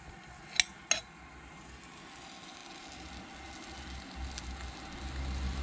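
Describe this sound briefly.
Hungarian hot peppers starting to sizzle in bacon grease in a frying pan.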